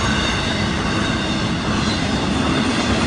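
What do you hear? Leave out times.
Florida East Coast GE ES44C4 diesel locomotive horn sounding the grade-crossing signal: a short blast.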